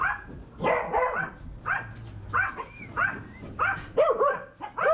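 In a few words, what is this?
dog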